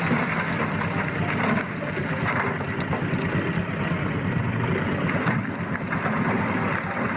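Isuzu Elf dump truck's diesel engine running steadily under load while its hydraulic hoist tips the bed up, dumping its load of soil out the back.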